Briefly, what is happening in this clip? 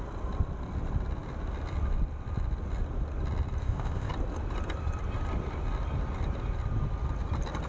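Motorcycle riding at steady speed: a constant rush of wind on the microphone, mostly low rumble, with the bike's engine and road noise underneath.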